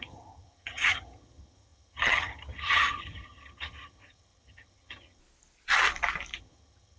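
A candy wrapper crinkling and candy being crunched and chewed, in a few short, separate bursts with quiet between them.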